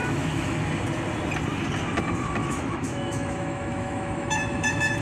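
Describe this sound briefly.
Vehicle horns on a highway.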